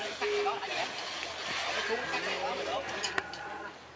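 Indistinct voices of people talking at a distance, with a single sharp click a little after three seconds in.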